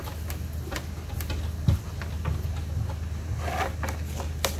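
Scattered light clicks and taps of dogs' claws and plastic plates on a wooden picnic table, with one low knock about two seconds in, over a steady low hum.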